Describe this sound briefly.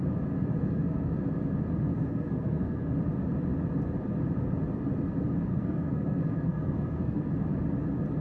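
Cabin noise of an Airbus A321 in cruise: a steady, even low rumble of airflow and engines, with a steady hum running through it.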